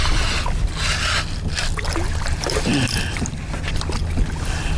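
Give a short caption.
A hooked red drum (redfish) splashing at the water's surface as it is fought on a rod and line beside a kayak, in bursts of splashing.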